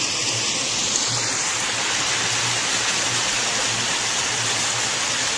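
Small stream rushing over rocks between snowy banks: a steady, even rush of water.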